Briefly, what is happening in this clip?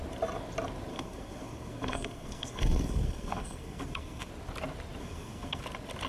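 Songbirds at a window feeder: irregular heavy thumps and sharp clicks as birds land on the feeder and peck at seed, with a few faint high chirps.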